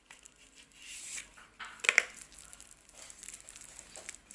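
Packaging being opened by hand: the drill-bit box slid open and a thin plastic bag rustling and crinkling, with two sharp snaps just after two seconds in.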